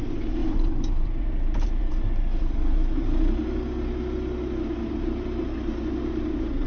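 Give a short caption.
John Deere tractor's diesel engine running, heard from inside the cab, its pitch shifting up and down as the front loader works.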